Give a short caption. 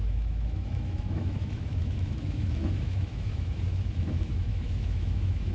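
Inside a car driving in the rain.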